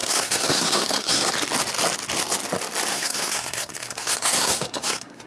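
Thin clear plastic packaging bag crinkling as it is handled and unwrapped, a dense, continuous crackle that thins out near the end.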